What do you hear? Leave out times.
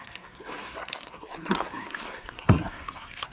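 Kayak paddle strokes.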